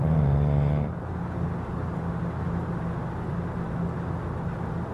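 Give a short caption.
A sleeping dog snoring loud.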